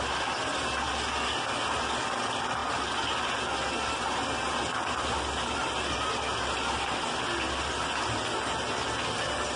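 A wide aluminium pot of white, frothy liquid boiling hard on a gas burner, bubbling steadily.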